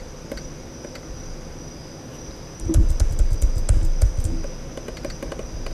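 Stylus tapping and clicking on a tablet or pen-display screen during handwriting: faint scattered clicks, with a cluster of louder, deeper knocks and taps about two and a half seconds in. A faint steady high whine lies beneath.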